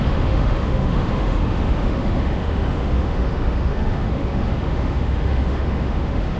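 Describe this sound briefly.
Road traffic noise.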